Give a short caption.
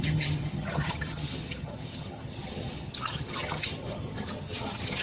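Water dripping and splashing onto concrete from a soaked, soapy Lhasa Apso being washed by hand, in irregular drips and small splashes.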